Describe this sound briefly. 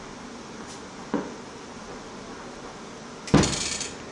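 Fireworks popping: a series of separate bangs.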